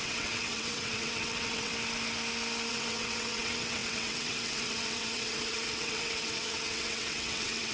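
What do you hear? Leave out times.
Suzuki Katana motorcycle with a Super Combat aftermarket exhaust running at a steady, nearly unchanging engine speed, as when cruising, over a constant rush of wind noise.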